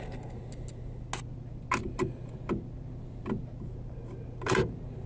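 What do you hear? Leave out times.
Irregular light clicks and taps of small plastic and metal parts as a new inkjet print head is fitted into the printer carriage and its cables plugged in.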